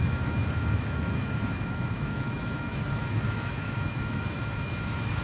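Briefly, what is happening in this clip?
Double-stack intermodal freight train rolling past, a steady low rumble of wheels on rail, with a few faint steady high tones above it.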